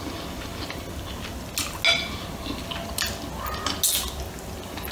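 Close-up eating sounds: chewing a chicken wing, with a few short, sharp wet mouth smacks. The loudest comes about two seconds in, and there is a cluster around four seconds in as she sucks her fingers.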